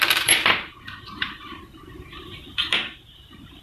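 Small plastic and metal parts clicking and clattering as an opened door/window sensor, its coin-cell battery and a small screwdriver are handled on a table: a quick run of clicks over the first second, then one sharp click near three seconds.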